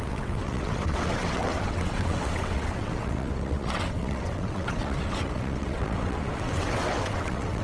成功漁港, Chenggong Township - the waves
Standing on the quayside, Sound of the waves, The weather is very hot
Zoom H2n MS +XY